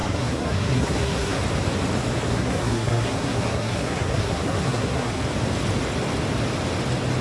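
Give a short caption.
Steady wind and surf noise, with wind rumbling on the microphone.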